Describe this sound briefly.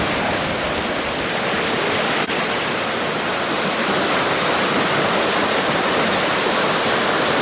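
Thin stream of water from a bamboo spout trickling and splashing into a stone water basin, with a few soft low thumps and light clicks.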